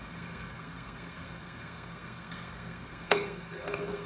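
A plastic baby bottle set down on a tiled countertop with one sharp click about three seconds in, over a steady low hum.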